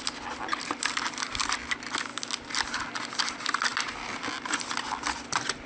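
Trading cards being handled and sorted by hand: a quick run of light clicks and flicks as the cards are shuffled through, with a sharper snap about three and a half seconds in.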